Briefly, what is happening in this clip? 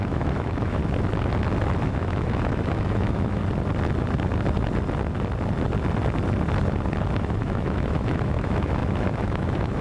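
Multirotor drone's motors and propellers running steadily, heard from the camera on board, with wind buffeting the microphone: an even rushing noise over a low hum.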